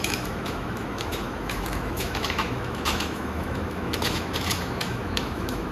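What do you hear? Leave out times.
A kitten's claws catching and scratching on the mesh netting of a fabric pop-up playpen: irregular light scratches and clicks.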